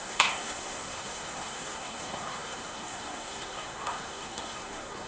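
Melted jaggery syrup pouring into a hot uruli of sautéed pineapple, a steady gushing hiss as the liquid meets the hot pan. A single sharp click a little under half a second in.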